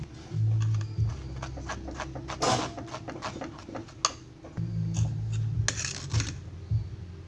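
Metal spoon scraping and tapping against a stainless-steel mesh strainer as tomato paste is pressed through it: a run of short, irregular scrapes and clicks, with one sharper click around the middle. A steady low hum runs underneath.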